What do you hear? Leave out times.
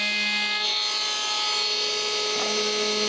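Milwaukee M18 cordless 3-1/4-inch electric hand planer running with a steady whine while shaving the high spots off a warped pine board.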